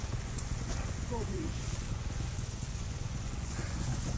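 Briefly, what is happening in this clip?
Trials motorcycle engine idling low and steady while the bike is walked uphill, with faint scuffs of footsteps in dry leaves.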